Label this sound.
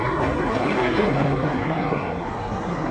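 roller coaster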